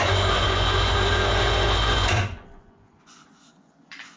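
Electric workshop hoist motor running under the load of a 54 kg dividing head, a steady hum with a strong low drone. It starts abruptly, runs about two seconds and stops abruptly. There is no soft start.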